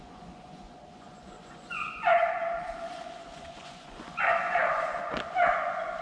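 Hunting hound baying on a trail: three long drawn-out bawls, each dropping in pitch as it opens, the last two close together. The dogs are trailing a deer's scent and have not jumped it yet.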